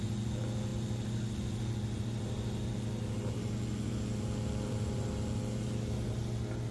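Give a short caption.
Cessna 172's piston engine and propeller running steadily in level flight, heard inside the cabin as one even low hum.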